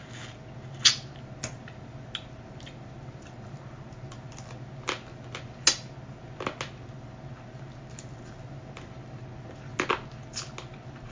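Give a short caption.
Mouth sounds of someone eating lobster with her fingers: scattered sharp lip smacks and sucking clicks as she works the meat out of the shell, over a faint steady hum.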